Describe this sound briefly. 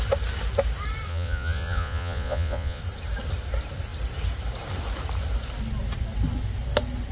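An animal calling over and over.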